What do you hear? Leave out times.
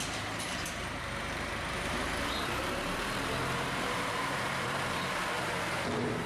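McCormick tractor's diesel engine running and manoeuvring with its front loader, its pitch rising and falling as the throttle changes.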